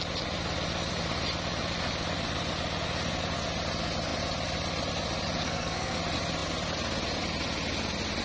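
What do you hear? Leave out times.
The engine of a homemade bandsaw sawmill running steadily at a constant speed, an even hum with no cutting heard.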